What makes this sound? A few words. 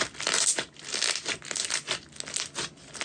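slime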